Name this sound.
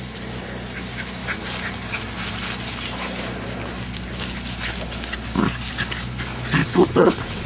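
dog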